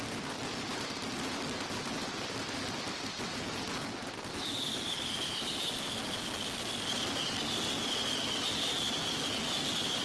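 A dense fireworks barrage: many overlapping bursts and crackling that merge into one continuous loud roar. About halfway in, high whistling tones join, each sliding down in pitch and repeating about once a second.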